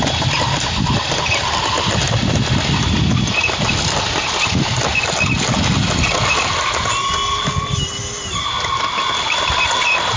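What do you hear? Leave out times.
Radio-controlled tracked loader model driving over sand: a whine from its drive motors and gears that rises and falls in pitch as it moves.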